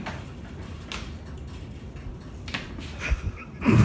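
A few short, faint breaths, then near the end a short, low, pained groan from a man reacting to the burn of a Carolina Reaper chip.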